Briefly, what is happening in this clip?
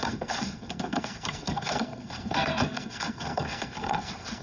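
Bottom plate of a Hoover Power Drive Supreme upright vacuum being slid back onto the base by hand: scattered clicks, taps and light scrapes.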